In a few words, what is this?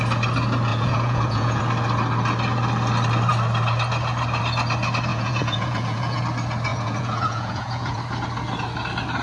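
diesel engine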